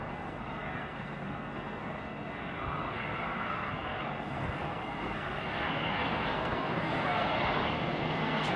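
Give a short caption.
A Boeing 767-300ER's twin jet engines on final approach: a steady rush of engine noise that swells as the airliner closes in and passes low overhead.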